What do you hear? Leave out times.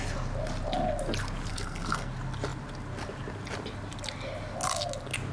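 Close-miked eating: crisp bites into raw cucumber and vegetables.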